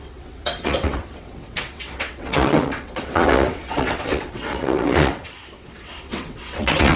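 A refrigerator door opened and closed while yogurt is put away on its shelves: a string of separate clunks and knocks, the sharpest a little past the middle.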